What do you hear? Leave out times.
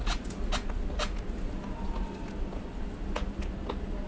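A person chewing a mouthful of rice and mashed okra, with many short wet mouth clicks, over a steady low fan hum.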